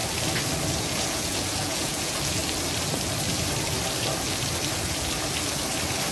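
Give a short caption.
Heavy rain falling steadily on wet pavement and parked cars: a dense, even hiss with many small drop splashes, unbroken throughout.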